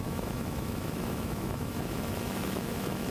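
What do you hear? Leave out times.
DJI Phantom 2 quadcopter's four brushless motors and propellers running steadily while hovering, picked up close by the camera mounted on the drone: a constant hum over a rushing noise.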